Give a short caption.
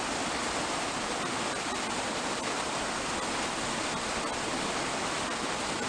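Waterfall rushing: a steady, even noise of falling water.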